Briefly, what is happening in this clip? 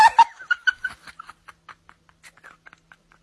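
A person laughing.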